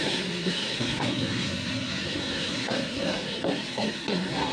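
Ground garlic spice paste sizzling as it is sautéed in a pan, with a metal spoon stirring through it and scraping and tapping the pan bottom in sharp clicks. The paste is being fried until it is cooked.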